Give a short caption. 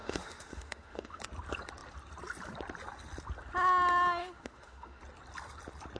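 Kayak paddling on open lake water: irregular splashes and sloshing of paddle strokes against the hull, over a steady low rumble.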